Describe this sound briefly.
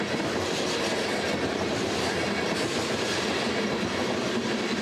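Freight train tank cars rolling past: a steady noise of steel wheels on rail, with frequent clicks of the wheels passing over rail joints.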